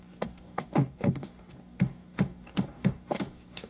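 Wooden chairs and stools being set down on wooden tables as they are stacked up, a string of irregular wooden knocks and clatters, about a dozen in all.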